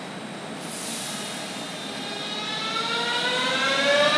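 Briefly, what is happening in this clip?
Berlin S-Bahn electric train pulling out of an underground station.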